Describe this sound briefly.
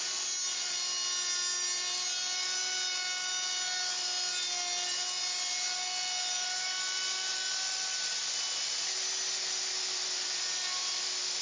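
Festool OF2200 plunge router cutting a wide groove in wood, its high whine shifting as the load changes, over the steady rush of a dust collector and extraction vacuum.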